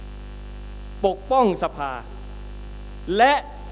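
Steady low electrical mains hum from the audio system, running under a man's amplified speech, which comes in two short bursts.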